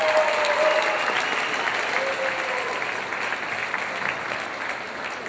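Audience clapping with a few cheers in the first couple of seconds. The applause peaks about a second in, then slowly tapers off.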